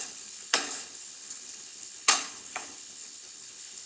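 A spatula knocking against a non-stick wok while cooked rice is stirred in it. There are four sharp knocks over the first three seconds, each with a short ring.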